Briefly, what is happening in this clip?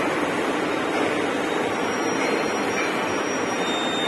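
Steady machinery noise of a running servo-driven coil-processing line.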